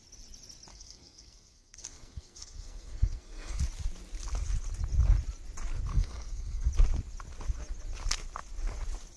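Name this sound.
footsteps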